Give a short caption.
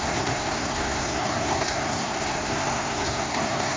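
Steady rain falling on trees, grass and a wet paved patio, with single close drops ticking now and then.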